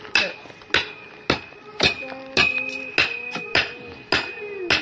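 Metal being struck over and over at an even pace, about nine blows at just under two a second, each leaving a short ringing tone.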